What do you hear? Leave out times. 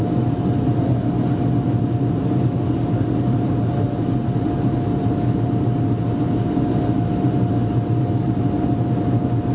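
Avro RJ100's four Lycoming LF507 turbofans at takeoff and climb thrust, heard from inside the cabin beside the wing.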